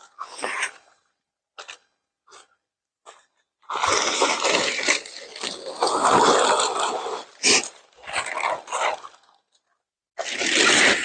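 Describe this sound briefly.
Polyester tent fabric rustling and crinkling in irregular bursts as a folded pop-up hub tent is lifted and pulled open.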